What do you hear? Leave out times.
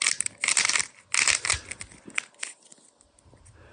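Rubik's Cube layers being turned by hand, the plastic pieces clacking and scraping in two quick flurries of turns.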